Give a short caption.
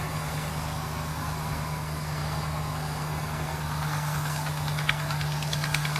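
2010 Chevy Silverado cold-started in sub-zero weather after sitting a while.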